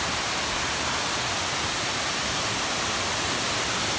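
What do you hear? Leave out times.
Waterfall.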